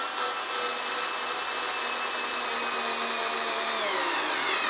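Vigrue battery screwdriver's electric motor running with a drill bit countersinking a hole in pine. The whine sinks slowly in pitch, then drops more steeply about four seconds in as the bit bites deeper under load.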